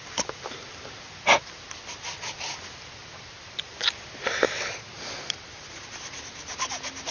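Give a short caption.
Rustling and crackling of dry leaf litter and twigs.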